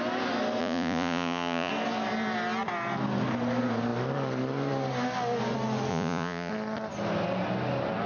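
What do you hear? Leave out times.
Several autocross cars racing on a dirt track, their engines revving up and down as they accelerate and lift off through the corners, several engines overlapping at once.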